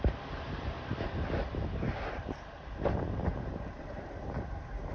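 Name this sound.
freight train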